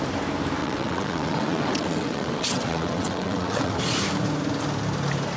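Traffic on a busy road: a steady hum of vehicle engines, with a short hiss about three and a half seconds in.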